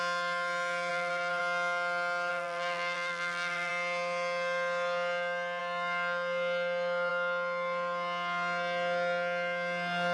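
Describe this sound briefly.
ACA P-10 dual-tone civil defense siren sounding its steady alert tone.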